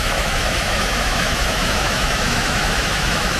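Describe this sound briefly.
Baroque cascade fountain's spouts of water falling into its stone basin.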